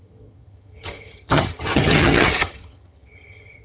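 A rustling, crinkling handling noise lasting about a second and a half, starting about a second in, like paper or plastic being handled close to the microphone.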